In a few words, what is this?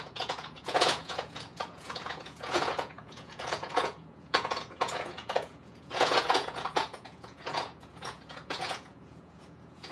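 nail polish bottles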